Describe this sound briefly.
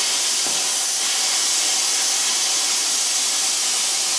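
Luch Profi CUT-50 air plasma cutter cutting mild steel.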